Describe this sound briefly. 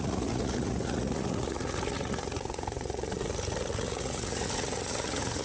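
Firefighting helicopter flying low with its water snorkel hanging: a steady rotor beat with a thin high whine above it.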